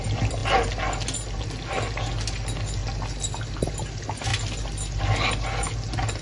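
A red spatula stirring and scraping through a lamb and potato curry simmering in a large pan. Soft bubbling and scattered small clicks of the spatula against the pan ride over a steady low hum.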